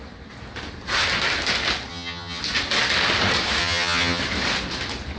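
Water spraying and splashing inside a Whirlpool WFO3P33DLXUK dishwasher at the start of its wash, a hissing, crackling spatter that gets much louder about a second in and dies down again near the end.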